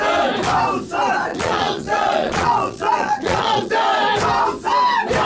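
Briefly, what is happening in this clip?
A group of men chanting a noha in unison, over a steady beat of sharp slaps from hands striking chests in matam.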